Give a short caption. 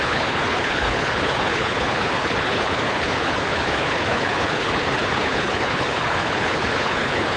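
Steady, even rushing noise of outdoor shore ambience, wind and sea together.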